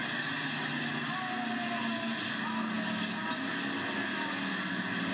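Engines of cruiser-class stock cars racing on a dirt oval: a steady, loud drone whose pitch rises and falls as the cars lap.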